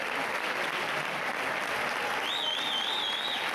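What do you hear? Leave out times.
Theatre audience applauding steadily, a dense even clapping that does not let up.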